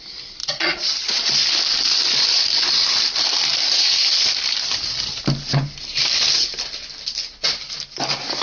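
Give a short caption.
Black plastic mailing bag crinkling and rustling as it is handled and opened by hand and a cardboard box is worked out of it.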